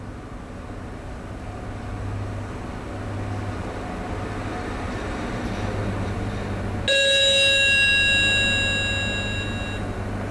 Yerevan, Arménie - Using the lift
Using the very old lifts of the Nairy 74 building. One is not working.